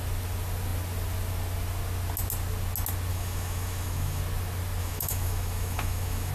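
Computer mouse clicking a few times, three quick double clicks and one fainter single click, over a steady low hum.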